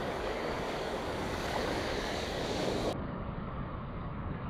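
Surf washing onto a sandy beach with wind rushing over the microphone: a steady noise that turns duller, losing its top end, about three seconds in.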